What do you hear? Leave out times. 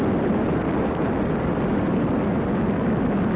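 Wind rushing over the microphone of a camera carried on a flying eagle's back, a loud steady rush.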